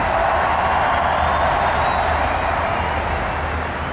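Basketball arena crowd noise: many voices cheering together, slowly dying down.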